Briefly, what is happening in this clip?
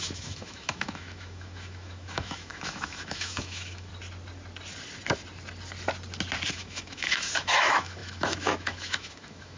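Blu-ray cases and packaging being handled: faint rustling, rubbing and scraping with scattered sharp clicks.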